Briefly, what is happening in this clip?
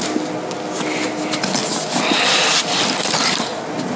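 A canvas-and-leather briefcase being handled and unpacked: fabric rustling and soft knocks.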